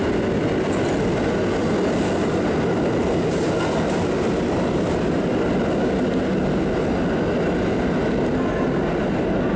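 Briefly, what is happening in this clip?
New York City subway trains rumbling and clattering on the tracks, heard inside the station as a loud, steady din.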